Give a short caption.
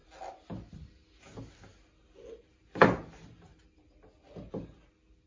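Wooden bagpipe parts knocking and clunking on a tabletop while the bag is handled and the blowstick is fitted into its stock.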